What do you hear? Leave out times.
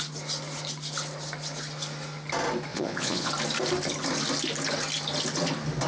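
Hands being washed under a running tap into a stainless-steel sink.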